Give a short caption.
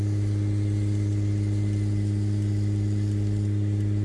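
Toyota Camry wagon's engine droning steadily inside the cabin while cruising at about 2,000 rpm; the car is a loud beater.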